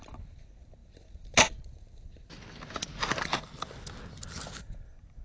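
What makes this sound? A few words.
airsoft rifle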